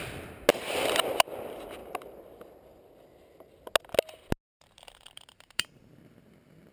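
Consumer firework artillery shell firing from its mortar tube: a sudden launch with a rushing hiss and sharp cracks that fade over a couple of seconds, then a few more sharp pops and scattered crackles.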